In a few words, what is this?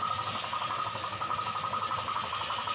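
machine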